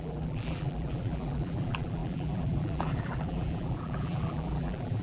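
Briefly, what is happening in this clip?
Dry-erase marker drawing on a whiteboard: a quick run of short scratchy strokes, one after another, as small curved shapes are drawn, over a steady low room hum.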